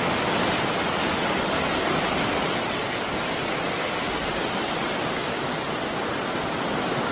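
Heavy rain pouring down in a steady downpour.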